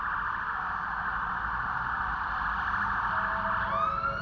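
Steady, dense high buzzing drone, joined about three and a half seconds in by a tone that glides upward and levels off.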